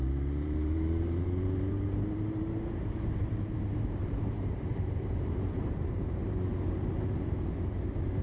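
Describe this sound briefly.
Motorcycle engine under way.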